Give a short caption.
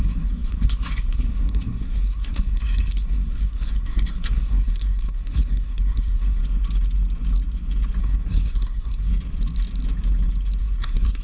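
Off-road vehicle driving slowly along a loose gravel track: a steady low engine and drivetrain rumble, with scattered clicks and crackles of stones under the tyres.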